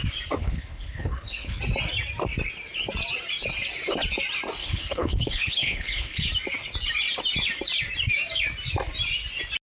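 Many birds chirping at once, a dense chorus of short high calls, over irregular low thumps from footsteps and handling while walking. The sound cuts out abruptly near the end.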